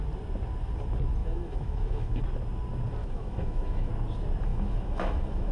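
Steady low rumble of a passenger ferry's engines heard inside its saloon, with a sharp click about four and a half seconds in.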